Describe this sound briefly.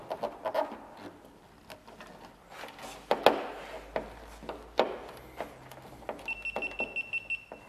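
Small handmade slotted flanging tool levered against the edge of a steel fender's gas-cap opening: irregular light metal clicks and short scrapes as the flange is bent over a little at a time.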